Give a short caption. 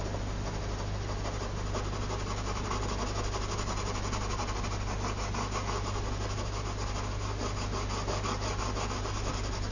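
A coloured pencil scratching across drawing paper in quick, continuous shading strokes.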